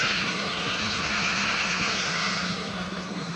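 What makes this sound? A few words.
engine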